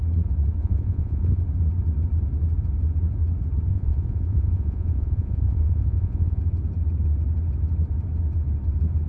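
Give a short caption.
A car driving along a gravel road, heard from inside the cabin: a steady, loud, low rumble of engine and tyres on gravel.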